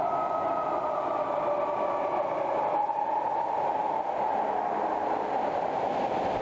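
Osaka Municipal Subway train pulling into an underground station: a steady rumble with a whine that falls slowly in pitch as the train brakes.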